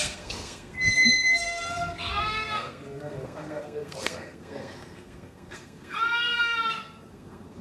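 Angora goats bleating in the pens: a short bleat about two seconds in and a longer, louder one about six seconds in. A thin, steady high-pitched call or squeal comes briefly about a second in.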